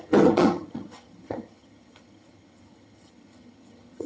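A brief loud sound about a third of a second in, then faint, short scratching strokes: fingertips rubbing over a freshly shaved cheek, feeling for stubble the razor missed.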